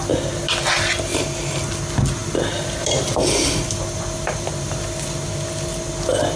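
Scattered light clicks and scrapes of a wooden spoon and a fork against a bowl and a baking tray as mashed potato is scooped and spread. A steady faint hum runs underneath.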